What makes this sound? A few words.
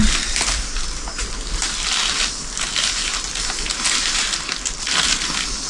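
plastic sack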